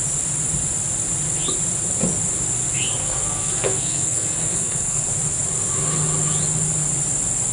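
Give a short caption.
Insects trilling in a steady, high-pitched chorus.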